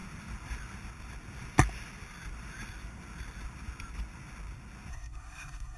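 Wind rushing over a rider's helmet camera as a horse canters along a sandy forest track, with the hoofbeats muffled under the wind noise. A single sharp knock about one and a half seconds in.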